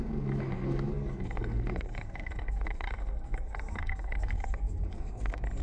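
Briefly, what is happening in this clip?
A car driving on a snowy road: a steady low rumble.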